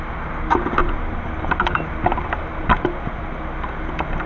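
Cardboard shipping box of an exercise bike and the wrapped parts inside being handled: a scattering of knocks and clicks, the loudest a single thump about two and a half seconds in, over a steady low hum.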